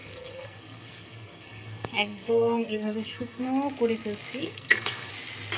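Potato curry frying and sizzling in a pot on the stove as it is cooked down in oil and spices. A voice speaks briefly in the middle, and there is a sharp clack about four and a half seconds in.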